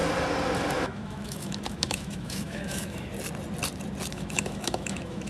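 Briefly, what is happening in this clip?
Steady hum of a working pizza oven and its kitchen fans.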